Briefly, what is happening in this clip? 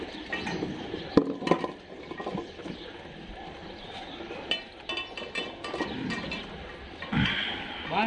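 Dogs eating from stainless steel bowls on a tiled floor, the metal bowls clinking and scraping with scattered sharp clinks.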